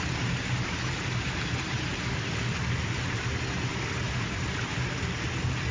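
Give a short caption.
Shallow rocky stream rushing over boulders and small cascades.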